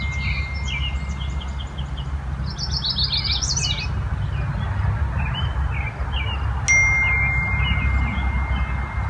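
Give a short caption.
Songbirds singing, with two loud rapid warbling phrases and scattered chirps between them.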